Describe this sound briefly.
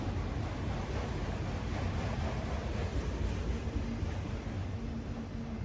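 Freight train of autorack cars rolling past: steady noise of steel wheels running on the rails, with a faint clickety-clack.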